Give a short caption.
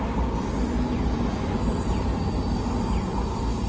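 Steady low rumble and hiss of a car's interior while it sits parked, with no distinct events.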